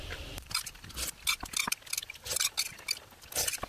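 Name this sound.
utensils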